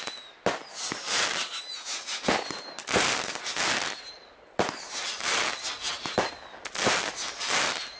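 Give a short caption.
Black Ice fan-shaped firework cake (battery) firing.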